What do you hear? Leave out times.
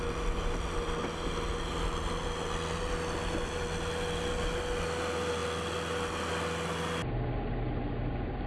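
Kubota M6040 tractor's four-cylinder diesel engine running steadily as it pulls through deep paddy mud, the tyres churning and splashing the mud and water.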